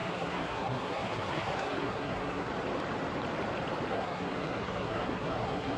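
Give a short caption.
Steady rush of a river flowing past over stones.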